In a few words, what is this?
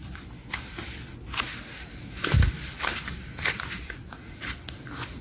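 outdoor ambience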